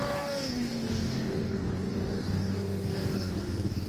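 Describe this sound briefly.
A long column of motorcycles riding past one after another: cruisers, touring bikes and scooters running together in a continuous engine rumble, with individual bikes' engine notes falling in pitch as they pass close by, several times.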